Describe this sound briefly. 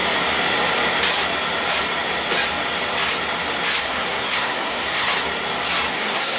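A man shotgunning a can of beer, gulping it down through a hole punched in the side of the can: a steady hiss.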